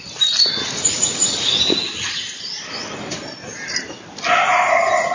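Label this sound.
birds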